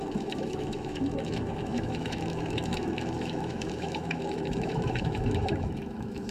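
Underwater noise picked up by a diving camera: a steady, muffled rush of water and bubbling.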